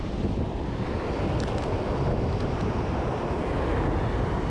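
Wind buffeting the microphone in a steady, loud rumble over the rushing wash of ocean surf.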